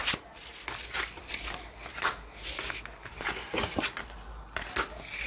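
A deck of cards being shuffled and handled: irregular soft clicks and rustles, with two sharper snaps, one a little past one and a half seconds in and one about four and a half seconds in.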